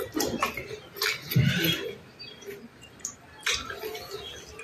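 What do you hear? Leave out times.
Close-up wet chewing and lip smacks of a person eating mouthfuls of rice with dal and curry, with many short, irregular clicks.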